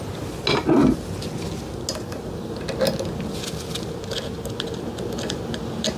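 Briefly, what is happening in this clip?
Scattered small metallic clicks and scrapes of a retaining clip being worked into its groove inside a steel ATV A-arm pivot tube.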